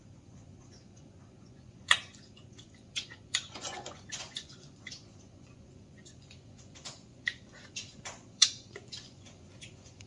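Cooked crab shell being cracked and picked apart by hand and with a thin pick: scattered sharp clicks and snaps. The first loud snap comes about two seconds in, followed by a run of small crackles, with another loud snap a little past the middle.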